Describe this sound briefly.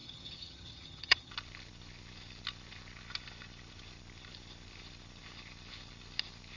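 Mountain bike rattling over a rough dirt and gravel track.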